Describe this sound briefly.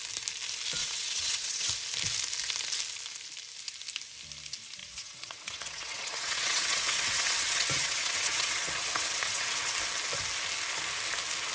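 Chicken strips and sliced onion sizzling in a nonstick frying pan while a slotted spatula stirs them, with scattered light taps and scrapes of the spatula against the pan.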